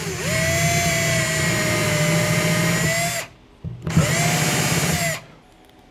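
Milwaukee cordless drill/driver running under load in a wooden block as a piece is fastened with a screw: one steady motor whine of about three and a half seconds, then a shorter run of about a second and a half.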